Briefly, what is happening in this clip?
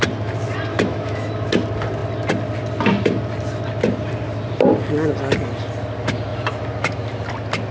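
Wooden pestle pounding fufu in a wooden mortar.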